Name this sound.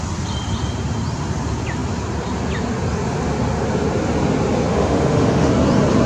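ambient noise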